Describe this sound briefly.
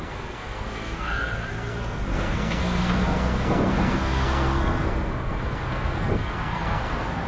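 Street traffic noise in a city: a steady low rumble of passing cars and other vehicles.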